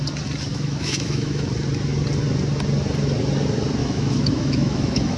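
Steady engine hum running at an even pitch, with a few faint ticks over it.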